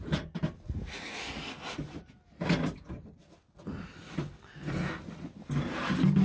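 Dehumidifier's plastic water tank being pulled out and handled: a string of irregular knocks and clicks with scraping and rustling between them.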